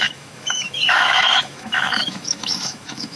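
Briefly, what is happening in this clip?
Cockatiel chicks in the nest box calling.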